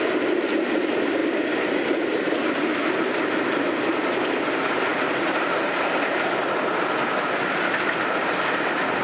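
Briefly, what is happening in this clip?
LMS Princess Coronation class Pacific steam locomotive 6233 Duchess of Sutherland running past with its train of coaches.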